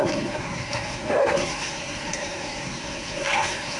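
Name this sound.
dog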